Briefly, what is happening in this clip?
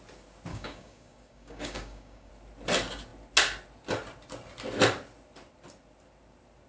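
Small hardware being handled on a tabletop: a loose series of light clicks, taps and rattles.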